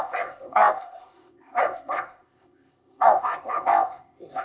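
American bully barking repeatedly, in three quick bursts of short barks separated by brief pauses.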